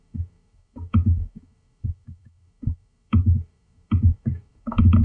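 Computer mouse clicking in irregular clusters, with soft thumps mixed in.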